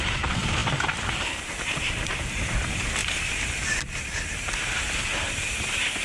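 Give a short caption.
Mountain bike riding fast down a dirt forest singletrack: tyres rolling over the trail and the bike clattering, with wind rushing over the action camera's microphone.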